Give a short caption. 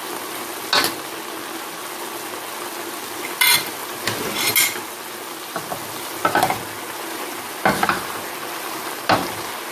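Chicken livers, gizzards and broccoli sizzling steadily in a wok while being stir-fried, with a wooden spatula knocking and scraping against the pan at irregular intervals.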